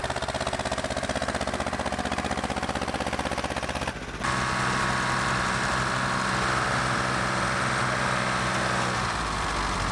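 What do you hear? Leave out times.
A red Ursus tractor's diesel engine working hard under load as it pulls a weight sled.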